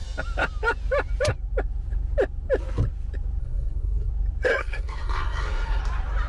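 Laughter in short pitched pulses for about three seconds, after a pause turning into breathier laughing near the end, over a steady low rumble.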